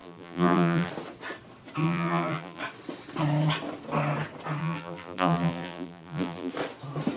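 Two dogs play-wrestling, with a run of short, low play growls and grunts, about ten of them in quick succession.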